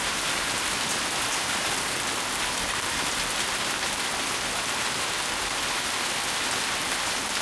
Heavy Rain
rain, nature, thunder